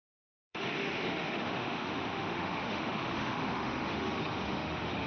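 Steady road traffic noise, the even running of vehicle engines and tyres close by. It comes in after a moment of dead silence near the start.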